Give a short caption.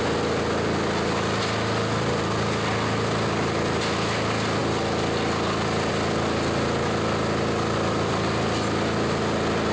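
Multi-purpose chopper-shredder running steadily under load, a constant machine hum with several steady tones as it shreds fresh green leaves and stems fed into its hopper.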